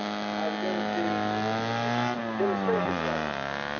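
Engine of a cut-down Citroën 2CV special accelerating away from a standing start. Its note climbs steadily, dips a little over two seconds in, then climbs again.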